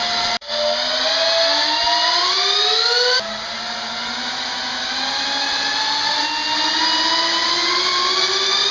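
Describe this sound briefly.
Electric motors and fans of a 1:40 scale Boeing 787 model's two jet engines running as a loud, steady whine.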